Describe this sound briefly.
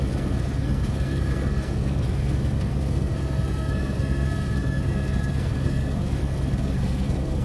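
Helicopter in flight heard from on board: a loud, steady rotor and engine drone with a thin, steady whine on top.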